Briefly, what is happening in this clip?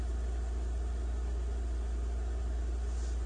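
Volkswagen Beetle engine idling steadily, heard from inside the cabin as a low, even hum. A couple of faint clicks come from a screwdriver being worked into the ignition switch.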